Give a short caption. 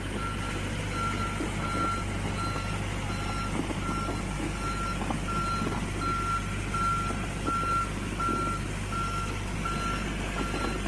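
John Deere 60G compact excavator's diesel engine running steadily while its travel alarm sounds a string of evenly spaced high beeps as the machine tracks along.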